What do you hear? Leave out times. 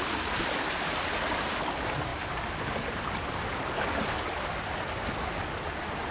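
Water gushing steadily into a water slide's start pool and splashing around an inflatable raft tube, a constant rushing noise.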